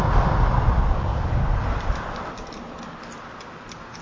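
Low outdoor rumble, like traffic on the street, fading away over the first two seconds or so, then faint light ticks near the end.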